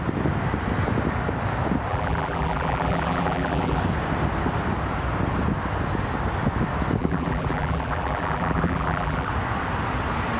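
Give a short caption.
Intermodal freight train rolling through the yard: a steady rumble and rail noise from the passing container cars.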